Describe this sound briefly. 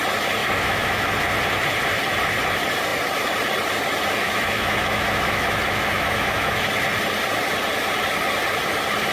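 Carrier Transicold XTC trailer refrigeration unit running steadily through its automatic pretrip test. Its engine and machinery make an even, continuous drone.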